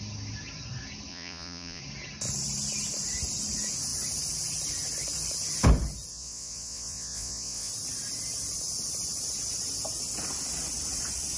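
A steady high-pitched insect chorus, starting about two and a half seconds in. A single loud thump about five and a half seconds in.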